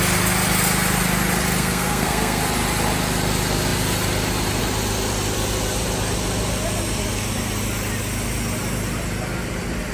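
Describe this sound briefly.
City street ambience.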